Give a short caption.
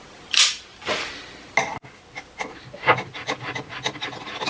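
A metal paint can being handled and pried open with a tool: a string of sharp clicks and metallic knocks with some scraping between them.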